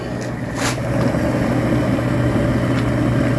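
Propane jet burner burning steadily under a boiling pot: a continuous rushing hum that gets louder just after a click about half a second in.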